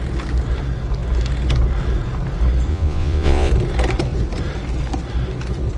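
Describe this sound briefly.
Wind rumbling on the microphone of a camera on a moving bicycle, with tyre noise on pavement and scattered clicks and rattles from the bikes.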